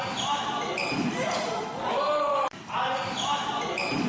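Badminton shoes squeaking repeatedly on a wooden court floor during a fast doubles rally, in short rising-and-falling chirps, with a sharp click a little under three seconds in.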